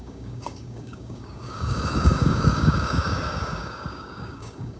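One slow, deep breath, starting about two seconds in and lasting nearly three seconds, with the air rumbling on the phone's microphone.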